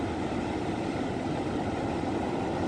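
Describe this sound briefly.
Sea surf breaking on a beach: a continuous rush of waves, swelling and easing slightly.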